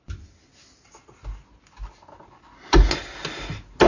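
Handling noise from a loudspeaker being taken apart: a few faint clicks, then a clatter about three seconds in and a sharp knock about a second later as the unscrewed tweeter mounting plate is worked loose from the cabinet.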